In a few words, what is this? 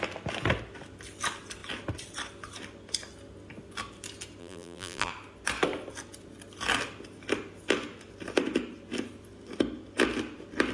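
ice crunching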